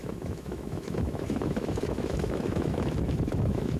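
Hoofbeats of a field of trotting Standardbred harness horses approaching the start, many overlapping strikes growing louder.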